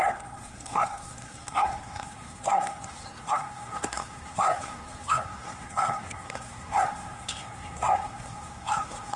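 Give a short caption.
A dog barking in play.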